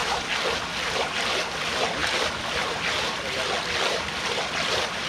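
A hooked barramundi thrashing at the water's surface right beside a dock, making repeated splashes about twice a second.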